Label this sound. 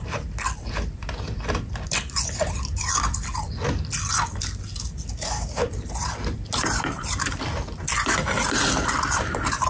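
chewing ice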